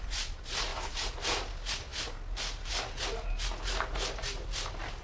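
Broom sweeping fallen leaves and grit across a gravel yard toward a dustpan: a run of scraping strokes, about two a second, growing fainter near the end.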